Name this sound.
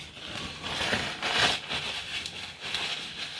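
paper napkin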